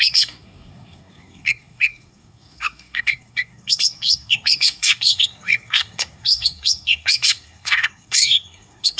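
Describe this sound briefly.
Long-tailed shrike (cendet) singing hard.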